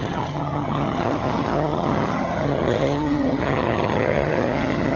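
KTM 250 SX two-stroke motocross engine revving hard and dropping back again and again as the throttle is worked, its pitch rising and falling every second or so. Another dirt bike's engine runs close by.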